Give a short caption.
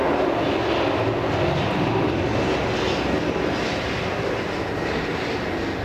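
Bombardier CRJ900's two rear-mounted GE CF34 turbofan engines spooling up to takeoff power.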